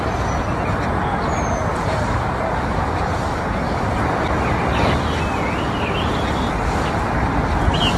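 Steady outdoor background hiss with a few faint bird chirps, including a wavering call about four and a half seconds in.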